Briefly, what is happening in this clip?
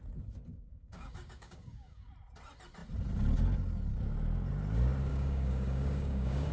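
A loaded pickup truck's engine revving hard as the driver tries to drive it out of soft dirt where it is stuck.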